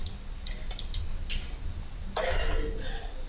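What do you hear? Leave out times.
Computer mouse clicking, about ten separate clicks at irregular intervals, over a low steady hum.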